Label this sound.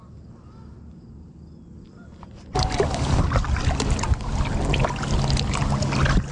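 goose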